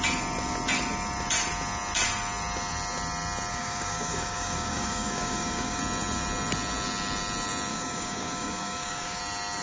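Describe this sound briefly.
Nova NHT 1073 cordless beard and hair trimmer running: a steady electric buzz from its motor and blade.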